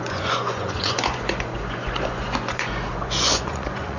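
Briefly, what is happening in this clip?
Close-up eating sounds: a mouthful of instant noodles with crunchy chip pieces being chewed, bitten and slurped. Short clicks and bursts run throughout.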